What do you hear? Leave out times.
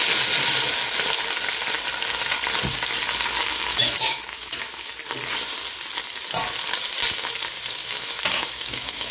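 Chunks of yellow onion sizzling in hot olive oil in a stainless steel stockpot, with a spatula scraping and knocking against the pot as they are stirred.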